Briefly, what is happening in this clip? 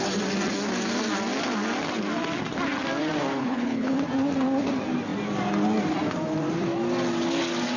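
Several autocross touring cars racing together on a dirt track, their engines overlapping and revving up and down continuously through the gears.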